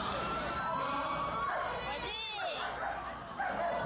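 A dog gives a single short, high yelp about halfway through, over steady crowd chatter.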